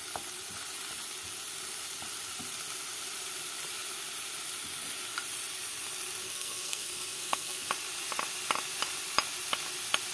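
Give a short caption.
Minced meat frying in oil in a pot, the sizzle growing steadily louder. A wooden spoon stirs it, with scattered knocks and scrapes against the pot.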